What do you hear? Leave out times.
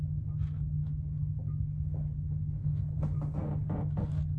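A steady low hum underneath light handling sounds: plastic icing bag rustling and gingerbread cookie panels being tapped and set on a board.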